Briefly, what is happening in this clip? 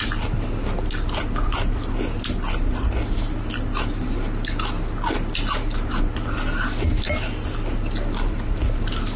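Close-miked chewing of rice and sambal chicken eaten by hand, with many short, irregular mouth clicks and smacks over a steady low hum.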